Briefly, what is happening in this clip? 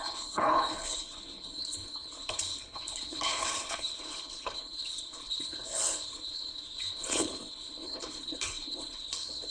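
Eating sounds: a spoon and fork clink and scrape in a bowl while noodle soup is slurped and chewed.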